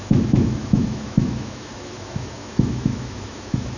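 Marker pen knocking against a whiteboard as words are written: about nine dull, low knocks at irregular intervals, the strongest in the first second and a half.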